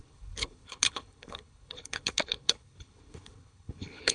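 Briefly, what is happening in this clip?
A long screwdriver ticking, tapping and scraping against the plastic wiring connector of the coolant temperature sensor as it is pried at; the connector is tight. Irregular sharp clicks.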